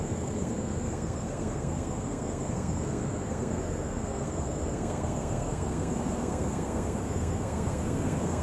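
Steady high-pitched trill of crickets over a low, even rumble that grows slightly louder near the end.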